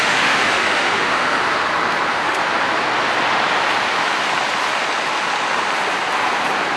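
Steady rushing noise of wind and sea surf, even and unbroken.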